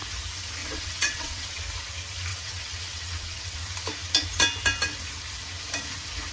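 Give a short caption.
Pork pieces frying in oil in a small stainless steel pot, a steady sizzle.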